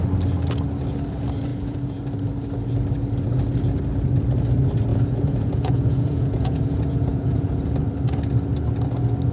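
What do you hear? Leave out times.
Car driving along a snow-covered rutted dirt track, heard from inside the cabin: a steady low rumble of engine and tyres with a steady hum, and frequent small rattles and clicks as the car rides over the ruts.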